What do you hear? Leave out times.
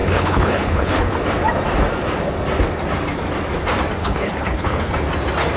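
Passenger coaches of a train rolling past, the wheels rumbling steadily on the rails with scattered clicks over the rail joints.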